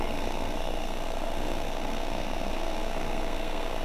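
ATMAN ATOM-2 battery-powered aquarium air pump running with a steady hum, driving air through an airline to a larger air stone bubbling in a fish tub. The bigger air stone lowers the pump's noise, but it is still fairly loud.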